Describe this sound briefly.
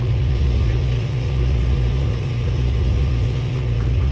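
Steady low electrical hum of aquarium equipment running.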